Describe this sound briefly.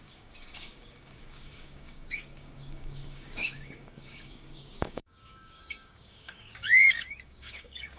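Many small aviary birds chirping: a busy, overlapping stream of short, high chirps and tweets.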